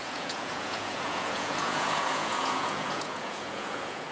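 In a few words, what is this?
traffic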